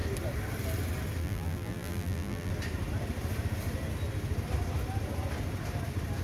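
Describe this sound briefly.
Busy street ambience: a steady rumble of road traffic with indistinct voices of a crowd, and a couple of sharp clicks.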